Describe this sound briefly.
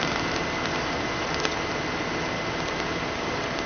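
Steady outdoor wash of rain noise with a low engine rumble underneath.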